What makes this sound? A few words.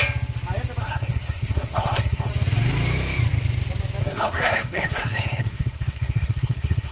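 engine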